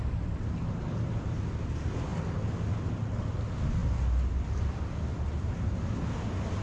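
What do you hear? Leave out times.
Steady mix of a motorboat running slowly and sea water sloshing against the rock walls of a sea cave, with wind buffeting the microphone.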